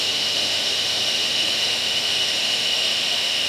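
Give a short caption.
Electric diamond core drill on a floor stand running steadily with a high whine as its water-fed core bit cuts down into a concrete floor.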